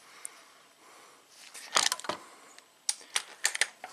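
Light clicks and knocks of hands and tools being handled in an engine bay: a short cluster about two seconds in, then several separate sharp clicks near the end.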